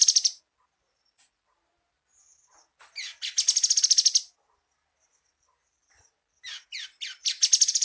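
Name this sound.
canary-flycatcher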